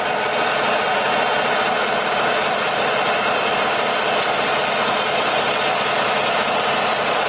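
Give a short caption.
Volvo D13 inline-six diesel engine of a semi truck idling steadily while it warms up after sitting for several days, with a steady rushing hiss over the idle.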